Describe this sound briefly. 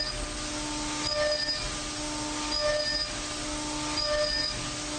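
A CNC milling machine spindle runs with a steady whine while a Kennametal Harvi III end mill mills 1018 steel at 1000 inches per minute. Each pass of the tool through the steel adds a short hissing burst of cutting noise.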